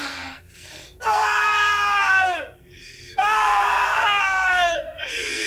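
A woman screaming in anguish: two long, high screams about two seconds apart, each dropping in pitch at its end, then a shorter, breathier cry near the end.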